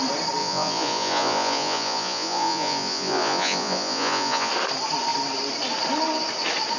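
Steady high-pitched chirring of insects, typical of crickets or cicadas, with a single sharp click about halfway through.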